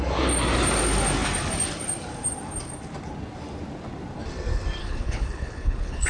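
A vehicle passing on the road: traffic noise that swells about half a second in and fades over the next couple of seconds, with a thin high whine riding on it, then steady street background and a short sharper sound near the end.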